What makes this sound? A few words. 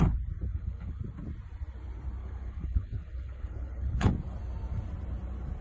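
car door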